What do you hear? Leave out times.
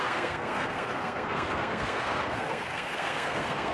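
Steady rush of wind across a camera microphone from the airflow of a paraglider in flight.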